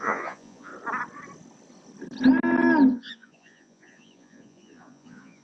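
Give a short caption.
Ducks quacking now and then in short, separate calls.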